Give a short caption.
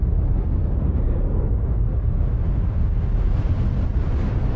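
Towering tsunami wave in a film soundtrack: a loud, deep rumble of rushing water.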